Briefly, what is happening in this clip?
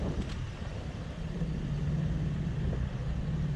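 Toyota FJ Cruiser's 4.0-litre V6 running as it drives off-road over rough ground, a steady low rumble with wind on the microphone.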